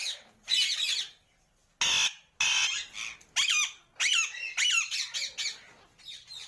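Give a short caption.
Two ringneck parrots calling with shrill squawks and rapid chatter.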